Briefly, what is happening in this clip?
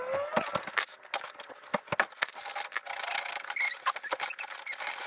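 Ratchet wrench clicking and metal clinking while the bolt that holds a riding mower's cutting blade to its spindle is loosened and unscrewed; the clicks come irregularly, some short runs and some single sharp knocks.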